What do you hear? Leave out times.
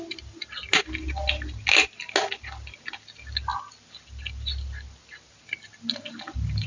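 A cat chewing fried fish close to the microphone: irregular wet chewing.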